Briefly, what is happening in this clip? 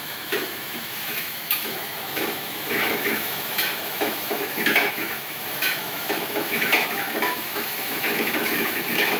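Steady rushing hiss of a high-flame gas wok burner, with a metal ladle repeatedly clattering and scraping against the wok as food is stir-fried.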